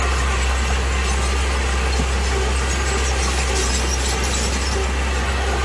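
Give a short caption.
Heavy diesel construction machinery running steadily with a deep engine drone.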